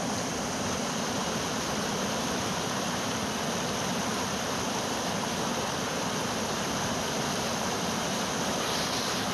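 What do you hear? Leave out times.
Steady rush of a small stream cascading over volcanic rock ledges into the sea, mixed with waves washing over the rocks.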